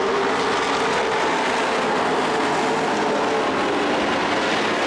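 A pack of dirt-track race trucks running at racing speed around the oval, their engines blending into one loud, steady noise.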